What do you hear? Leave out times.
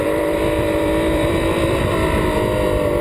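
Triumph Street Triple 675 inline-three engine heard from on the bike at track speed, its pitch rising and falling with throttle through the corners.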